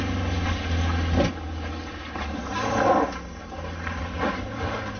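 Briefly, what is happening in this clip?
An off-road vehicle's engine revving up and down under load.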